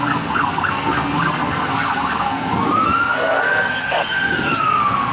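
Emergency vehicle siren in a fast rising-and-falling yelp that switches, a little under three seconds in, to a long wail that rises, holds, then slowly falls. A steady low vehicle rumble sits underneath.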